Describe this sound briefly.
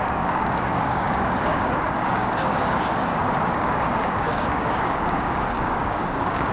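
Model racing boat engines buzzing steadily, heard from afar as an even drone with no clear pitch.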